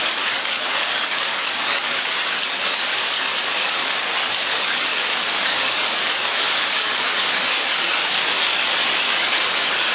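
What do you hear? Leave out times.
Rapier loom with a jacquard machine running at speed.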